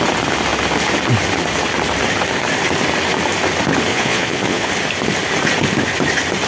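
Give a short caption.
Steady rain falling on a wet paved road and roadside plants.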